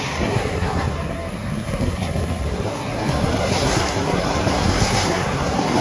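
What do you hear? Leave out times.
Container freight train's wagons running past close by.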